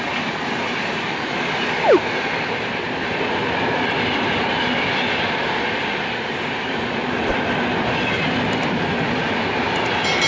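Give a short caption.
Rajdhani Express passenger coaches running past at speed: a steady rumble and rattle of wheels on the rails.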